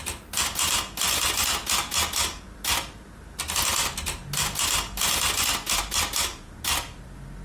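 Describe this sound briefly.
Typewriter keys clacking in quick runs, broken by a few short pauses.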